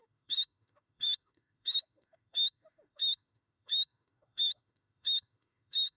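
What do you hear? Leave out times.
Grey francolin calling.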